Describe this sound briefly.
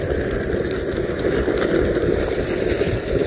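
Meepo Mini 2 electric skateboard on Cloud Wheels rolling along a trail: a steady rumble of the wheels over concrete and packed dirt.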